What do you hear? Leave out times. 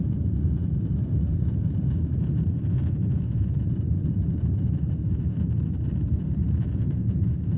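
Airliner cabin noise during the takeoff roll and liftoff: the jet engines at takeoff thrust heard from inside the cabin as a loud, steady low rumble.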